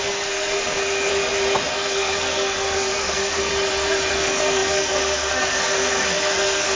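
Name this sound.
pipe bevelling machine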